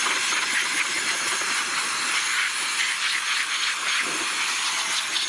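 Handheld electric air blower (soufflette) running steadily, an even loud hiss of rushing air, blowing sawdust off a mitre saw's turntable.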